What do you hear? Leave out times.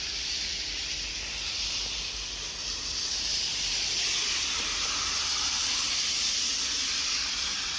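Cars passing on a rain-soaked street, their tyres hissing on the wet road as each swells and fades, several in turn.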